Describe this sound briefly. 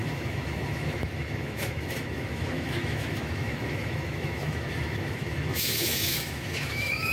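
Long freight train of open-top wagons rolling slowly past, with a steady low rumble of wheels on rail.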